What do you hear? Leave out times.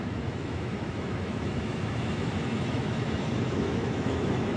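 Freight train of loaded tank wagons, hauled by a DB Schenker class 1600 electric locomotive, rolling past close by at low speed.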